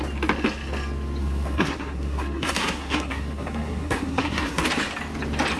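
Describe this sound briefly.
CAT 304E CR mini excavator's diesel engine running steadily.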